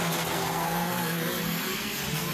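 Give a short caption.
Racing go-kart's two-stroke engine heard onboard at full pace, its pitch climbing on the straights and dropping repeatedly into corners. The sound jumps abruptly a few times.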